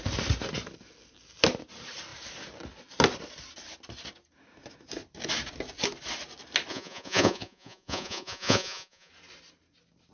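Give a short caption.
Utility knife cutting through half-inch pink XPS foam insulation board in irregular scratchy strokes with sharp clicks. Later the cut foam piece is lifted and worked free by hand, knocking and flexing.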